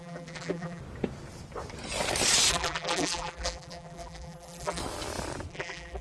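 Steel tape measure being handled and its blade run out against the door frame: quiet scattered clicks, a brief louder rasping scrape about two and a half seconds in, then a few sharp ticks.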